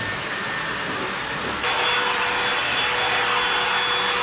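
Hair dryer blowing steadily while drying and styling damp hair. About two seconds in, its whine changes abruptly to a different steady pitch.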